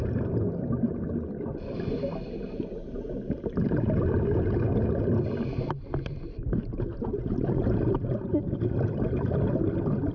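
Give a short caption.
Scuba diver breathing through a regulator, heard underwater: long bubbling rumbles of exhaled air.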